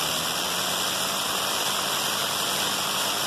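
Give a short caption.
1918 Gnome nine-cylinder rotary aircraft engine running with its propeller turning.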